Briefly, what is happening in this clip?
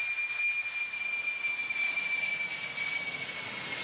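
Boeing 747-400's four jet engines at takeoff power as it rolls down the runway and climbs away.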